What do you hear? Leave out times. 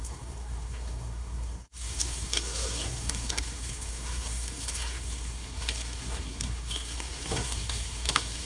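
Egg toast sizzling in a nonstick frying pan, with a metal spatula scraping and tapping against the pan now and then over a steady low hum.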